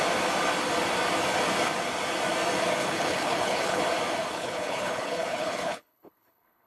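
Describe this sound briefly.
Handheld gas blowtorch burning with a loud steady hiss, its flame played on the rusty eye of a leaf spring to heat it and melt the rubber bush out.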